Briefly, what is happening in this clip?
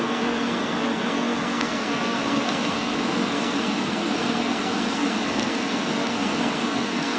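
Lincoln Square Wave TIG welder arc welding steel tubing to a T4 flange: a steady hiss and hum.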